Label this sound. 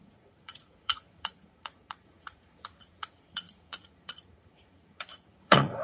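spoon and bowl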